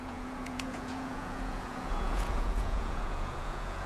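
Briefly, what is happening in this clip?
Steady low rumble of a Disney Skyliner gondola cabin moving along its cable, heard from inside the cabin.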